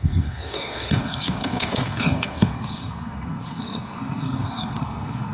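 Handling noise at a door frame: a quick run of about eight sharp clicks and taps over a second and a half, then a faint steady hiss.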